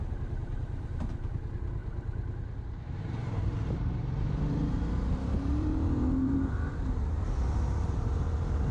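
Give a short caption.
Yamaha MT-07's two-cylinder 700cc engine running under the rider, its revs rising several times as it pulls through the gears and easing off in between.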